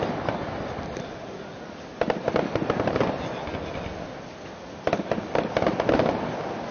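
Fireworks display: three clusters of rapid bursting and crackling reports, about two and a half seconds apart, each dying away into a rumble, then one deeper boom near the end.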